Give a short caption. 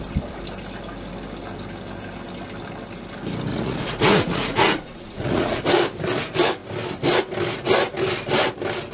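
Hand saw cutting through an MDF sheet in quick, even back-and-forth strokes. A few light clicks come before the sawing starts.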